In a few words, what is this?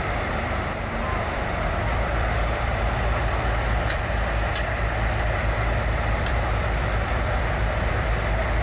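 concrete pump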